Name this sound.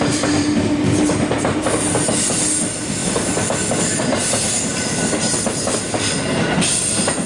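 electric train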